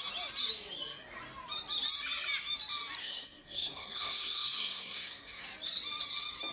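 A flock of lorikeets chattering and screeching: many overlapping shrill, high-pitched calls that ease off briefly about one and a half, three and a half and five and a half seconds in.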